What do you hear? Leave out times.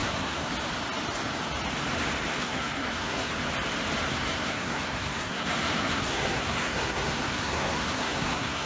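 Steady rain falling, an even hiss with no thunder.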